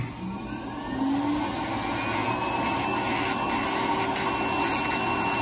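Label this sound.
nail drill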